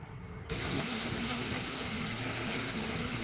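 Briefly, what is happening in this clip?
Combine harvester running at a distance.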